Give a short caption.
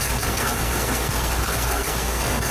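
Graphite pencil writing a couple of words on paper: faint, irregular scratching strokes.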